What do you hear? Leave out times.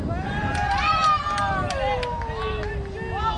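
Players and onlookers shouting across a soccer field, over wind on the microphone, starting after a brief silent gap.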